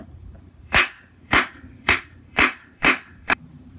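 Six sharp bangs about half a second apart, each with a short ringing tail.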